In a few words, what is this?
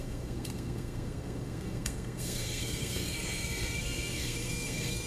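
electric screwdriver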